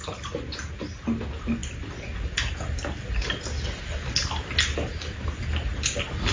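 Eating sounds at a low table: metal spoons clicking and scraping against bowls and a pan, with wet chewing, over a steady hiss of rain falling outside.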